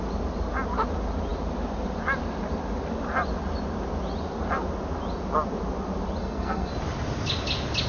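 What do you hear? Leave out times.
Wetland bird ambience: scattered bird calls and sharp ticks over a steady low rumble.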